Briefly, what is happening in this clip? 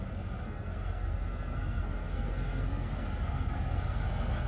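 Rolls-Royce Silver Spirit's 6.75-litre V8 running at low speed as the car rolls slowly up toward the listener. The low engine rumble grows steadily louder as it approaches.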